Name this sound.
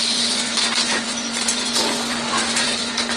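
wood veneer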